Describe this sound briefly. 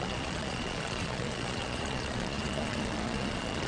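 Steady rush of running water, with a faint thin high tone held throughout.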